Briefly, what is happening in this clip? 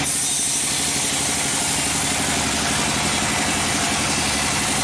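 Band sawmill running, its blade cutting lengthwise through a log: a steady machine drone with a dense hiss.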